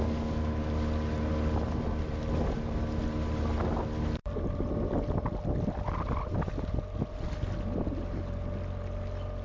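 Boat motor running steadily, with wind buffeting the microphone and water splashing against the hull. The sound drops out for an instant about halfway through, then the motor hum carries on with more splashing.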